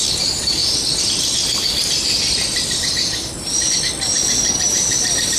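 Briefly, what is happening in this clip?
A high-pitched chorus of calling insects, going on without a break.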